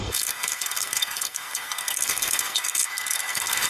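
Rapid, irregular faint clicking and tapping of a mop being worked in a plastic mop bucket.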